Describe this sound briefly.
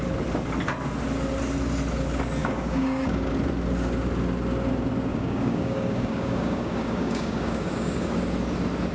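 Sumitomo SH210 long-reach excavator's diesel engine running steadily under working load, with a constant hum and a few short knocks as it digs and swings sediment into a dump truck.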